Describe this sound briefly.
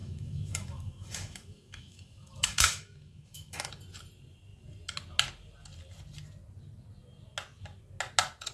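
Scattered sharp plastic clicks and clacks from a Nokia 1209 handset's casing and parts being handled.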